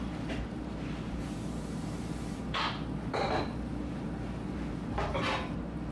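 A short hiss of aerosol cooking spray lasting about a second, then a few sharp clinks and knocks of kitchenware, two in the middle and one near the end.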